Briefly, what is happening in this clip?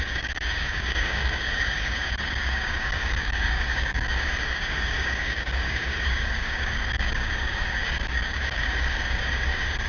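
Wind rush on the microphone of a moving KTM 950 motorcycle, with its LC8 V-twin engine running at road speed and a steady high whine.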